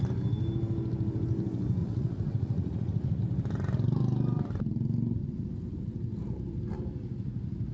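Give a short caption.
Motorcycle engines running as bikes pull away one after another at low speed, with a few short rises in revs.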